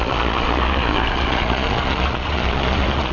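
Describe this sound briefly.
Radio-controlled boat running on a pond: a steady, even rushing noise with a low rumble underneath and no breaks.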